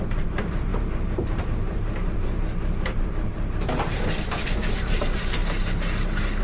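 Boat engine running steadily under a clatter of knocks and clicks as a wire crab pot is hauled aboard and the catch is handled. About three and a half seconds in, a louder steady hiss joins in.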